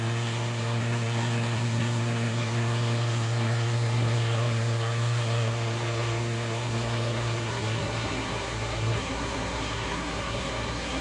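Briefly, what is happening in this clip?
Kawasaki ZX-6R's 600 cc inline-four engine idling steadily through its exhaust.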